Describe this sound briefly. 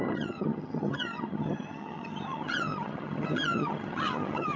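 A flock of herring gulls calling.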